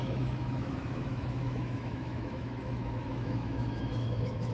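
A vehicle engine running with a steady low hum, under the noise of city street traffic.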